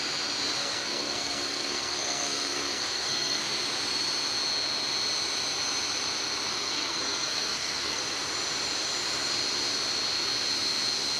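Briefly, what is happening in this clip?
BAE Hawk T1 jet trainers taxiing, their Rolls-Royce Turbomeca Adour turbofan engines giving a steady high whine over a constant rush.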